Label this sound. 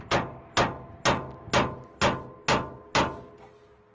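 hammer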